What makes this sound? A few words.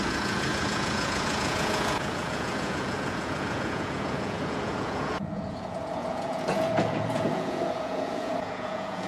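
traffic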